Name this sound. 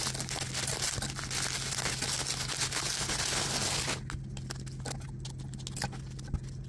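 bubble wrap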